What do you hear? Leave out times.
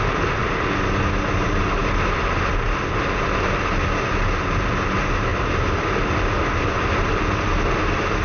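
Triumph Speed Triple's three-cylinder engine running steadily while riding, under a steady rushing noise.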